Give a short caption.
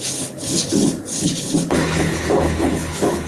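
Stone roller of an ammi (traditional grinding stone) rubbed back and forth over its stone slab, grinding a coarse paste by hand.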